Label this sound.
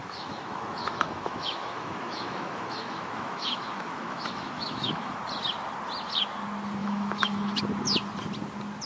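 bird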